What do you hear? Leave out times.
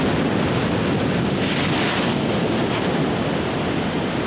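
Heavy ocean surf breaking and washing up a sandy beach in a steady, continuous wash, with wind on the microphone.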